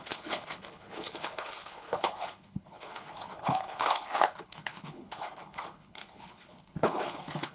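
Plastic packaging crinkling and rustling with small sharp plastic clicks and taps, in several irregular bursts, as a Sportsclix baseball figure pack is opened and the figure handled.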